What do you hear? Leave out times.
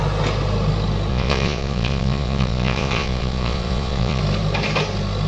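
XCMG XE55DA mini excavator's diesel engine running steadily as the machine works, with scattered sharp knocks and snaps from the machine and the brush and soil it clears.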